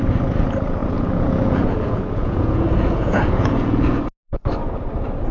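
Motorcycle riding along, its engine and road noise running steadily. The sound cuts out completely for a moment a little past the middle.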